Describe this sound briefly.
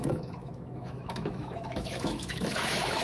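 Water running or pouring, with scattered sharp knocks and clatters.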